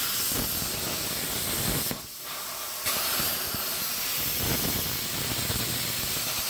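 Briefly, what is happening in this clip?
Arccaptain Cut50 50-amp plasma cutter torch hissing steadily as it cuts holes through square steel tubing, the hiss dipping briefly a few times along the way.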